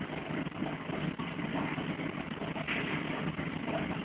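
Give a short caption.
Aquarium aeration running: a steady motor hum under a continuous bubbling hiss, with a few faint ticks.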